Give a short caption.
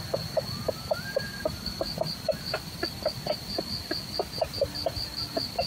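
Red junglefowl (wild chicken) clucking steadily.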